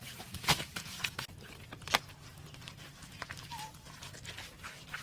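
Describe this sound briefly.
Wet mud-and-straw plaster being pressed and smeared by hand onto a wall: a scratchy, squishy rubbing with a few sharp slaps of the wet clay.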